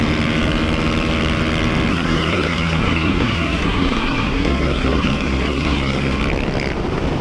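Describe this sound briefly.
Honda CB300F Twister single-cylinder engine with a tuned camshaft, running hard at high, steady revs at about 150 km/h, under heavy wind and road rush.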